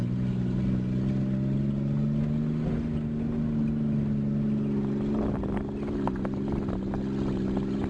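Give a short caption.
A small vehicle's engine heard from inside the cabin while driving on a rough unpaved mountain road, with rattling and clatter over the bumps.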